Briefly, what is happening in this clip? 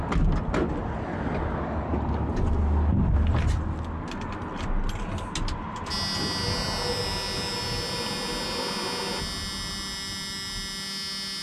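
Chevrolet C10 pickup being started: door and key clicks.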